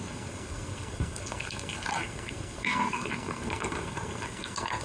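Vanilla milk poured from a small bottle over ice cubes in a tall glass: a faint trickle of liquid with a few scattered small clicks from the ice.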